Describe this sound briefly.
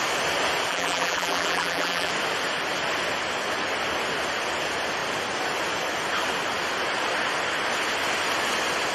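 Stormy sea: a steady, dense rush of wind-driven waves and surf.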